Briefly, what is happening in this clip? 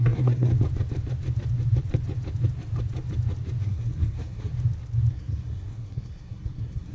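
Barn owl preening inside a nest box.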